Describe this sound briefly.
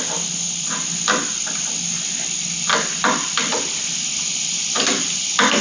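Scattered clicks and light knocks of hands and tools working on the wiring and carburettor fittings in a VW bus engine bay.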